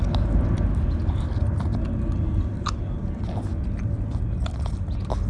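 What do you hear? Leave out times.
A dog licking and smacking peanut butter off a rubber chew toy held in a hand: a run of small, irregular wet clicks and smacks over a low steady rumble.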